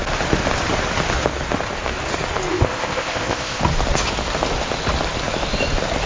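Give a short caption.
Heavy downpour of tropical rain, a steady hiss of rain falling on wet ground and surfaces with scattered individual drops.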